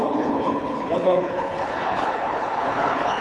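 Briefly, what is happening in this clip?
Large sports hall ambience: faint, echoing voices and murmur from around the arena.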